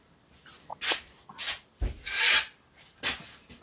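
Wooden boards being handled: a few short scrapes and rubs of wood on wood, a dull thump about two seconds in, and a sharp click near the end.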